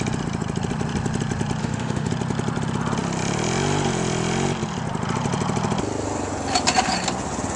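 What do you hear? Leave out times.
Trials motorcycle engine running at low revs with pitch that rises and falls as the bike is worked up a rock.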